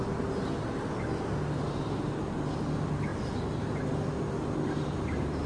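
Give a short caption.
A loud, steady low mechanical rumble like a running engine.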